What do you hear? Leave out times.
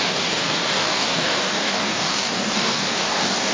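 Steady rushing of water running down a water slide.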